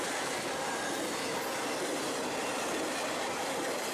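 Steady, loud rolling noise of a BNSF double-stack container freight train passing at speed, steel wheels running on the rails as its last well cars go by.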